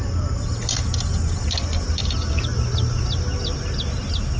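A bird chirping a run of short falling notes, about three a second, from about two seconds in, over a steady insect-like hiss and low rumble. Two sharp knocks come before it, about one and nearly two seconds in.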